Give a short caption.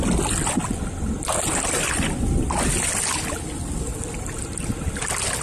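Wind rumbling on the microphone.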